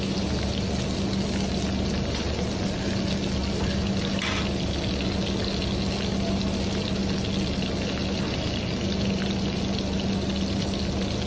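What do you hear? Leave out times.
Prawns, garlic and butter sizzling and bubbling in a hot clay pot, a steady frying hiss over a steady low hum.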